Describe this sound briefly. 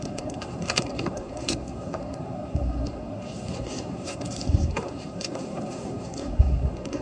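A knife cutting garlic cloves on a wooden cutting board: a few sharp taps of the blade on the board.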